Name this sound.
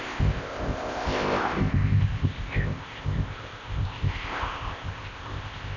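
ocean waves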